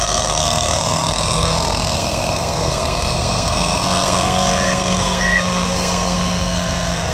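Saito 84 three-cylinder four-stroke radial engine of a large radio-controlled Hawker Sea Fury model, turning a 25x12 propeller, running steadily in flight as the model passes.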